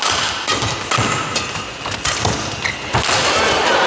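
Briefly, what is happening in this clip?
Badminton rally: the sharp cracks of rackets striking a shuttlecock, about a dozen of them at an uneven pace.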